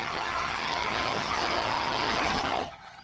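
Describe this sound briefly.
Arrma Mojave RC desert truck driven hard on loose sand: motor whining and tyres spraying sand in long throttle passes that swell and fade, with the throttle cut abruptly a few times.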